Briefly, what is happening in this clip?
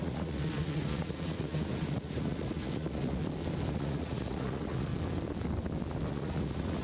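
A DJI Flame Wheel F550 hexacopter's brushless motors and propellers, heard up close from a GoPro mounted on the frame: a loud steady buzz whose low hum wavers in pitch as the throttle changes, mixed with wind on the microphone.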